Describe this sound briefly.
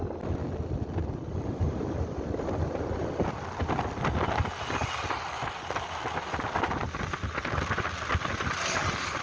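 Riding on a motorcycle: its engine running steadily under road and wind noise on the microphone.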